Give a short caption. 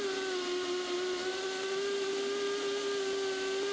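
Esco Prepzilla pipe end prep machine running as its tool bit cuts a bevel into a steel pipe end, a steady whine.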